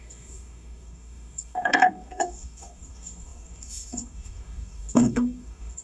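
Metal parts knocking as a ring and a splined coupling are fitted by hand over the splined shaft of a HAMM 311 roller's axle housing: two short clinks, about two seconds and about five seconds in, the first with a brief ringing tone.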